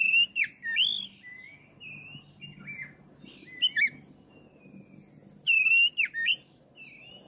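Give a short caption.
Oriental magpie-robin of the black-breasted 'kacer dada hitam' form singing in full voice.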